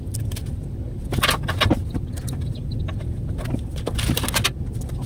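Hands fitting rubber vibration-dampening pads onto the metal mounting tabs of an attic gable fan's housing: scattered small clicks and rustles, a few sharper ones about one and a half to two seconds in and again between four and five seconds in.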